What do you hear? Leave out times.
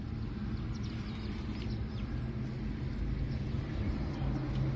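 Car engine idling, heard from inside the cabin.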